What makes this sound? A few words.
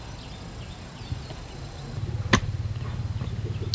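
rooster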